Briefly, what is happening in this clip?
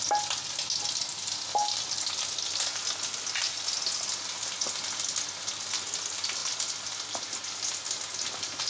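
Ground spice paste being emptied from a frying pan into a pot of simmering beef rib broth.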